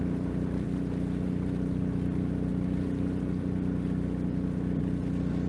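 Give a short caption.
Long-tail boat engine running steadily, with water rushing along the hull.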